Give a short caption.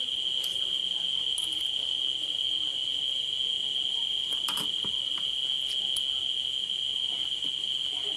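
Crickets trilling steadily in one high, unbroken tone, with a few light clicks of a spoon and fork against a plate.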